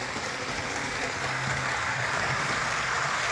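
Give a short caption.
HO-scale model train running on the track: the Bachmann EMD F7 locomotive pulling a long string of freight cars, with a steady rain-like rolling rattle of wheels on rail over a low hum. It grows slowly louder as the train comes nearer.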